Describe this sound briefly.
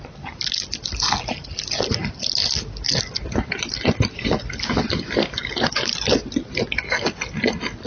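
Close-miked chewing and biting of jelly candies: soft, wet mouth clicks throughout.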